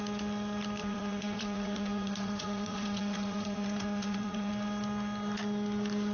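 Neat Desk ADF-070108 document scanner feeding a paper receipt through its sheet feeder: the feed motor runs with a steady low hum, with scattered light clicks.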